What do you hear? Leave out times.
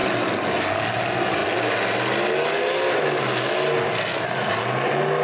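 Demolition derby cars' engines revving, their pitch repeatedly rising and falling as several cars accelerate and back off.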